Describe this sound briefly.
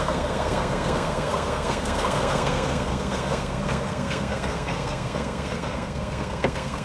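Komatsu D65P bulldozer's diesel engine running steadily.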